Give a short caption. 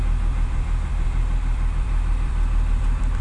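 Volvo L120F wheel loader's freshly overhauled D7E six-cylinder diesel starting, heard from inside the cab.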